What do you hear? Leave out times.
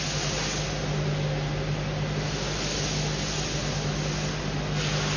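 Fadal VMC 4020 vertical machining center powered up, giving a steady machine hum.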